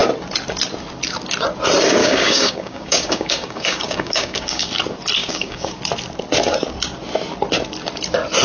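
Close-miked mukbang eating of saucy braised fish: wet chewing and lip smacking with many small clicks, and two louder half-second sucking bursts, about two seconds in and near the end.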